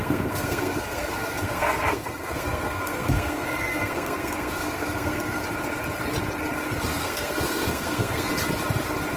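Fishing boat's engine running with a steady hum, with a brief rasp about one and a half seconds in and a thump a little later as the crew work the purse-seine net.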